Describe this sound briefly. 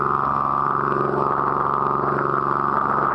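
A boat's engine running steadily, a low hum of several even tones.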